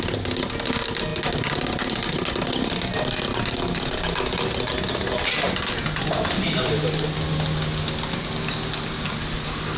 Paper Dome, Nantou County - Paper Dome
walking in the Paper Dome